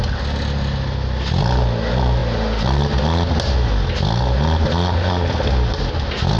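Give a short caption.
Peugeot 206 exhaust at the tailpipe as the engine is revved up and down over and over, with sharp backfire pops scattered among the revs.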